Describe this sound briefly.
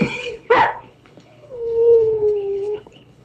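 A pet animal crying out.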